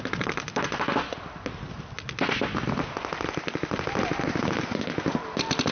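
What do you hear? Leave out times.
Rapid fire from several paintball markers: rattling strings of shots that overlap almost without pause.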